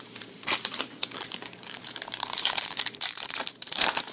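Foil wrapper of a Topps Finest baseball card pack crinkling and tearing as it is ripped open by hand. It is a quick run of sharp crackles starting about half a second in, loudest near the end.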